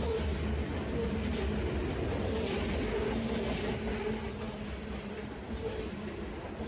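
Freight train of covered hopper cars rolling past close by at speed: a steady rumble and rattle of steel wheels on the rails, with brief surges as car trucks go by.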